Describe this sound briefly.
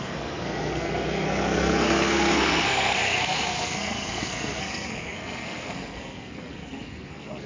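A pack of racing go-karts passing on the track, their small engines buzzing.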